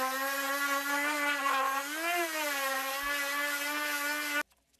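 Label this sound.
detail sander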